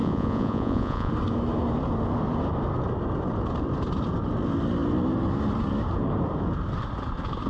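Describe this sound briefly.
KTM EXC 300's single-cylinder two-stroke engine being ridden hard, its note climbing and dropping back again and again as the throttle is opened and closed.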